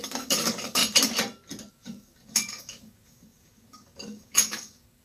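Pliers gripping and twisting a stuck lamp socket on its steel pipe, which is clamped in a bench vise. The metal clicks and scrapes in a few short groups as the oiled threaded joint is forced.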